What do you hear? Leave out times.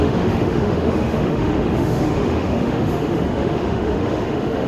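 New York City Subway E train pulling out of the station, its wheels and motors rumbling on the rails with a thin, high wheel squeal.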